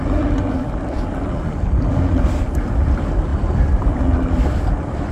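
Wind rumbling across a phone microphone aboard a pedal-drive kayak under way. A low hum from the pedal drive comes and goes about once a second.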